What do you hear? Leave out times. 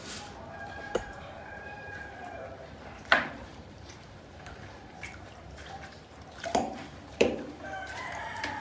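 A rooster crowing several times and chickens clucking, mixed with sharp splashes and drips of water as rats drop off a spinning plastic bottle into a bucket of water.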